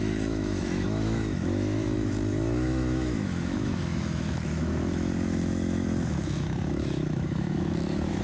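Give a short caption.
Dirt bike engine heard from on board while riding a motocross track, the revs rising and falling over and over as the rider accelerates and backs off.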